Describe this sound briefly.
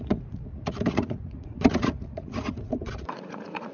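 Hard-shell saddlebag on a Harley-Davidson touring motorcycle being unlatched and worked loose from its mounts by hand: a run of sharp plastic and metal clicks and knocks.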